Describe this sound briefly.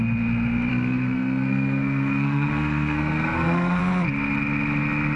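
Single-cylinder four-stroke engine of a YCF 125cc pit bike, heard on board, revving hard on a track. Its pitch climbs under acceleration, steps down abruptly at each gear change and sinks as the bike slows into corners.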